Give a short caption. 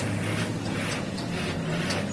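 Kartar Crop Cruiser combine harvester's diesel engine running as the machine drives slowly past, its pitch rising and falling a little.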